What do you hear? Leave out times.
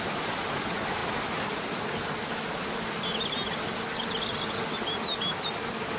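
Steady buzzing hum of flying insects.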